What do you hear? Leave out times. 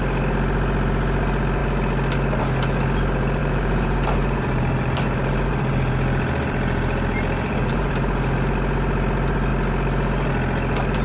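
Tractor engine running steadily at a constant speed, with a few light knocks over it.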